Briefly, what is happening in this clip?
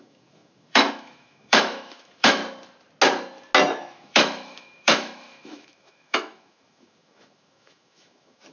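Hand hammer striking the steel parts of an old three-bottom plow, knocking loose rusted parts, in runs of sharp ringing blows.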